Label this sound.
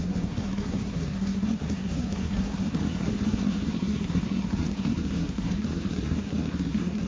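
motorcycle engine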